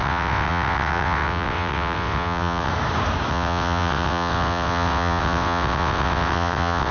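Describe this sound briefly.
Steady multi-lane highway traffic: cars and diesel tractor-trailers hauling oversize loads passing with a continuous rush of tyres and a low hum of heavy-truck engines.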